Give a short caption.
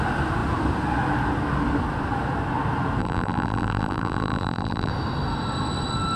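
Santiago Metro NS-16 rubber-tyred train running through the tunnel, heard from the driver's cab as a steady rumble.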